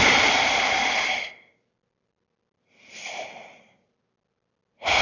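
A man's heavy, drawn-out creepy breathing into a telephone. A long breath comes first, then a short one about two and a half seconds in, then another long breath that starts near the end.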